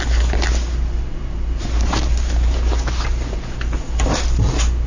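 Clothing being handled and pulled from a cardboard box: scattered rustles of fabric and light knocks, over a steady low hum.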